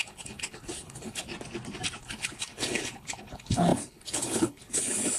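Noodles being slurped and chewed at close range: rapid wet smacking clicks throughout, with several longer slurps in the second half.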